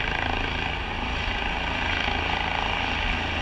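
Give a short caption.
Helicopter flying low overhead, a steady rotor and engine noise that swells and eases a little as it passes.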